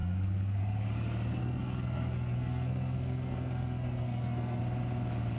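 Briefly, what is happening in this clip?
Lifted off-road Jeep's engine running low.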